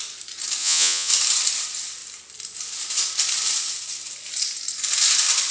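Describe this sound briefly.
Crisp fried potato sev and murukku rustling and crackling as handfuls are scooped off a steel plate and dropped into a plastic jar, in repeated waves of dry crunching.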